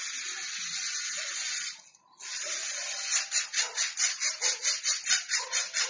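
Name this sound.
robot motor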